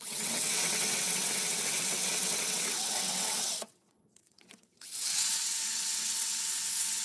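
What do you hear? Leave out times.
Brass wire cup brush spinning on a power tool, scrubbing old finish and grime off a metal bottle opener pressed against it: a steady whir. It comes in several stretches with abrupt cuts between them.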